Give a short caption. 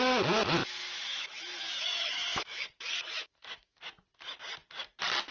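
Cordless drill-driver driving screws through a Jazzmaster tremolo plate into a guitar body.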